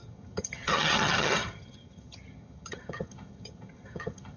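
Pieces of red bell pepper dropped into a ceramic baking dish: a loud clatter about a second in, then light scattered knocks as the pieces are spread around by hand.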